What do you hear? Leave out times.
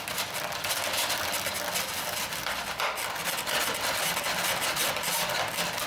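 Hand screwdriver turning self-tapping screws into a foam and plastic model plane wing: scratchy creaking and rubbing with small clicks, pausing briefly a couple of times.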